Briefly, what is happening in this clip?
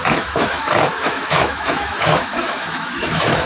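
Scissors cutting through cardboard.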